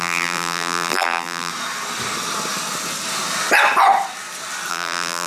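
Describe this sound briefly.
Pekingese dog barking in short sharp barks, about ten in all.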